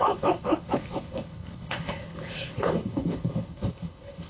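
Handling noise of a decorated craft box being turned and set down on a cutting mat, with a few light knocks, the sharpest about two seconds in and another near three seconds.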